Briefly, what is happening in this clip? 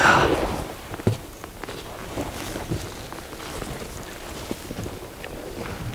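Scuffing and rustling of a person crawling through a tight stone tunnel entrance: boots and knees shuffling on dirt and dry grass, clothing rustling.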